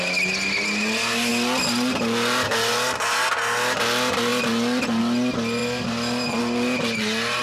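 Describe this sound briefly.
Supercharged Ford Falcon doing a burnout: the engine is held at high revs while the rear tyres spin and squeal.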